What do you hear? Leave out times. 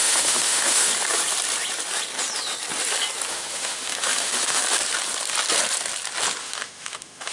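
A plastic bag of topsoil crinkling and rustling as it is tipped, with the soil pouring and sliding into a plastic tote box and a few sharp taps.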